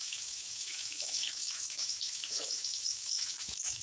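Curry leaves and ginger strips sizzling in hot oil in a kadhai, a steady hiss with scattered crackles as the tempering (tadka) fries.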